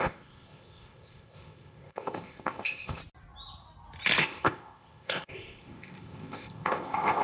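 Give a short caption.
Scattered metal clinks and knocks as steel tools, a bearing puller and rusty bolts are handled and set down during disassembly of an electric planer's cutter drum.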